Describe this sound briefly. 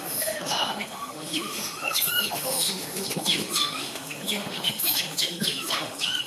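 Many small birds chirping at once, a dense run of short, quick chirps overlapping throughout.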